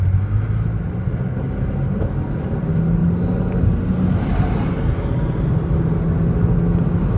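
Car engine pulling away from a standstill and accelerating, heard from inside the cabin, getting louder at the start with its note stepping up about two and a half seconds in, over tyre noise on a wet road. An oncoming box truck passes with a brief swell of hiss about halfway through.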